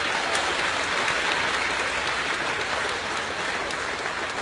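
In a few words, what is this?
applause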